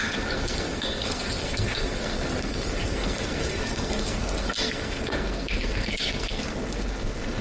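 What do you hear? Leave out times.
A person chewing and biting crab leg meat in sauce, with wet mouth sounds and scattered sharp clicks.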